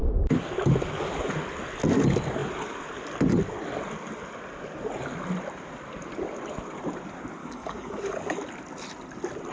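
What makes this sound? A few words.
canoe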